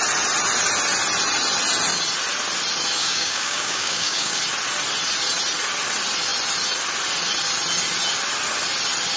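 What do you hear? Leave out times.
A few light metal clicks and knocks as cleaned jack parts are handled.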